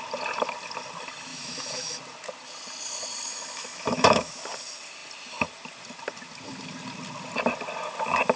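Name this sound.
scuba bubbles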